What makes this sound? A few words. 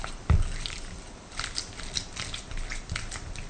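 plastic wrap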